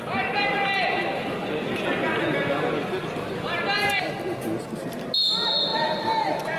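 Men's voices calling out in a large, echoing sports hall, and a short, high referee's whistle blast a little past the middle as the wrestling bout restarts.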